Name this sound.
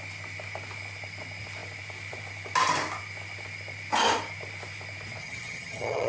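kitchenware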